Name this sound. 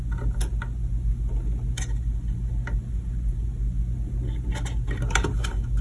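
squirrel claws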